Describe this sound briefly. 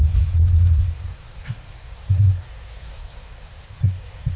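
Sponge dabbing dye onto cloth stretched over a coral stamp.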